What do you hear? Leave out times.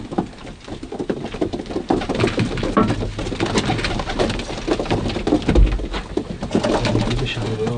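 Adana pigeons cooing inside a loft built into a van body, with scattered small clicks and shuffling.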